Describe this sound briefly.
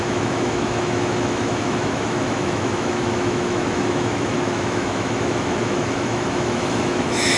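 A JR 189 series electric train standing at the platform with a steady hum from its onboard equipment.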